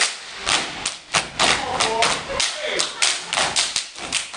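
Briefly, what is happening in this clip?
Step team stepping in unison.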